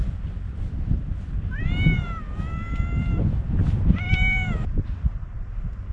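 Domestic cat meowing three times: a short call, a longer drawn-out one, then another short call, a cat calling out to another cat.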